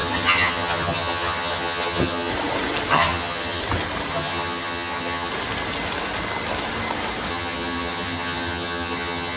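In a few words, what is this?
frying egg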